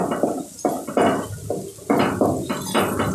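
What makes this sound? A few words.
spatula on pan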